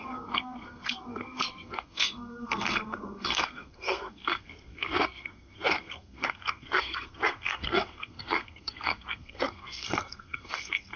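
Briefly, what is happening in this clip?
Close-miked chewing with many sharp, crisp crunches, a person biting and chewing raw cucumber and green chilli along with rice and curry.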